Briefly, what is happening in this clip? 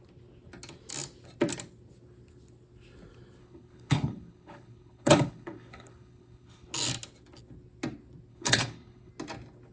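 Irregular metallic clicks and short scrapes of a ratchet and long extension working the magnetron's mounting screws inside a microwave's sheet-metal chassis.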